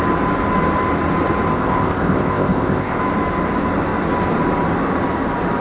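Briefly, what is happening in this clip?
Steady road and engine noise heard inside a vehicle's cabin while driving at highway speed.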